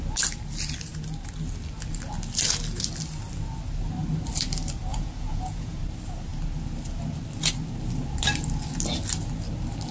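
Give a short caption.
Slime being squeezed out of small plastic bags into a glass bowl: scattered soft squelches, crinkles and short clicks over a faint low hum.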